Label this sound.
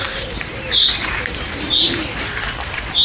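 bird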